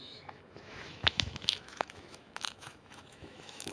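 Homemade slime made from glue and Persil detergent being squeezed and pressed by hand, giving irregular sharp pops and crackles from about a second in.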